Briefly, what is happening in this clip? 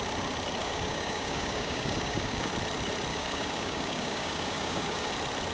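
Boat engine idling steadily.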